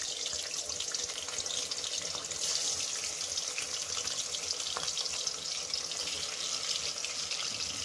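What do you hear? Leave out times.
Raw chicken pieces sizzling in hot oil in a karahi.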